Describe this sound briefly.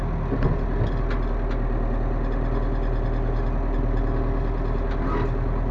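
New Holland tractor's diesel engine running, heard from inside the cab.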